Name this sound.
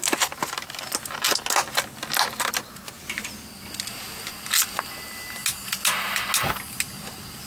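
clatter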